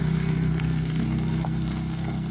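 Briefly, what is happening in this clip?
Steady rain hiss over a low, steady drone, with a few sharp clicks.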